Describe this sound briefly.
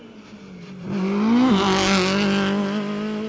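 Rally car engines at full throttle passing at speed, revving up through the gears with a dip in pitch at each shift.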